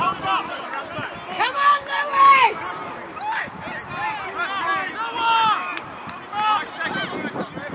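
Shouting voices of rugby players and touchline spectators calling across the pitch, several calls one after another, the loudest a long held shout about one and a half to two and a half seconds in.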